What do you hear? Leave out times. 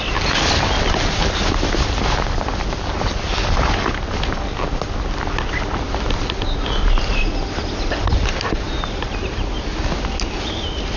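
Riverbank ambience: birds calling over a steady low rumble of wind on the microphone, with footsteps through grass and a few sharp clicks from handling the spinning rod and reel.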